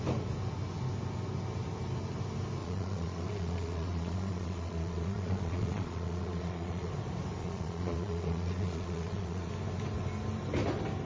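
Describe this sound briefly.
Hitachi hydraulic excavator's diesel engine running steadily, with a few sharp metallic knocks from the machine spread through.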